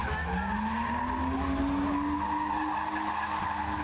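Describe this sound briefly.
A car drifting: its engine revving up in several rising sweeps as the throttle is worked, with the tyres squealing in a long wavering screech as the car slides.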